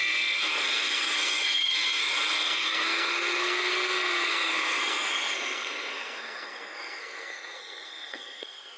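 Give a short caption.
DeWalt jobsite table saw switched on, coming straight up to speed after a few light knocks, and running loud and steady while a white panel is fed through the blade.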